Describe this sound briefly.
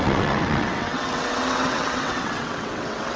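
Paramotor engine and propeller running in flight.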